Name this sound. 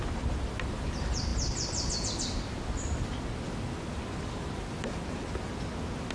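bird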